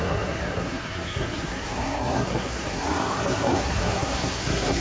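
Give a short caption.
Wind buffeting the microphone and road noise while riding an electric-converted Vespa scooter in traffic, with a few short rising whines along the way.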